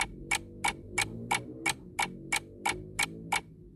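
A clock ticking: sharp, evenly spaced ticks, about three a second, that stop shortly before the end.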